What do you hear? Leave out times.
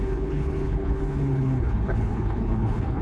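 Supercar engine heard from inside the cabin over road and tyre noise.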